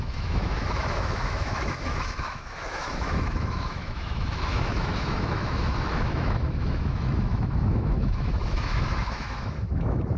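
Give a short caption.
Strong wind buffeting the camera microphone.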